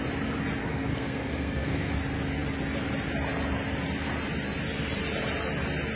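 Engine running steadily, a constant hum over a low rumble.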